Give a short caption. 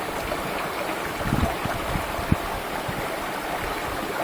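Small stream running steadily over and between rocks, a continuous shallow burbling.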